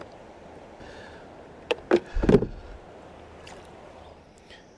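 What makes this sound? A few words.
kayak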